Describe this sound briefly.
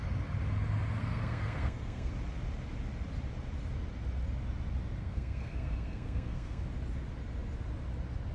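Steady low rumble of city road traffic.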